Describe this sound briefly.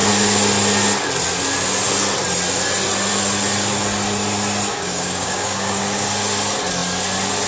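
Zenoah EBZ5100 backpack leaf blower's two-stroke engine running with a strong rush of air from the tube.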